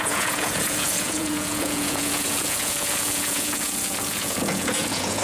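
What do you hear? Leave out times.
Liebherr R944 excavator's diesel engine working hard under hydraulic load, with a steady crunching and clattering of gravel and stones as the bucket digs into the pile and the load tips into the steel bed of a dump truck.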